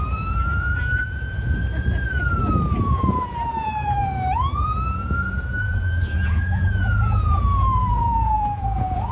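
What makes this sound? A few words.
siren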